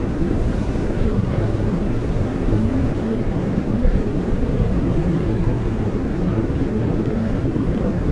Sagunto, Valencia, España - Windy Beach
Windy Beach recording